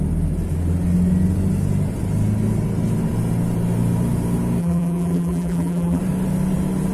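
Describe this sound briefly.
Mercedes-Benz OM 457 LA inline-six diesel engine of a bus running under way: a steady low drone that grows louder.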